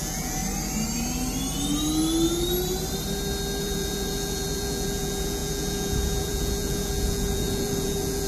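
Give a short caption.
A Heliner CNC router's spindle spinning up at maximum speed with no tool fitted.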